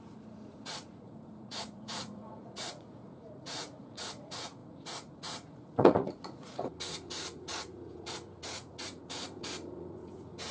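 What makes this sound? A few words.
spray can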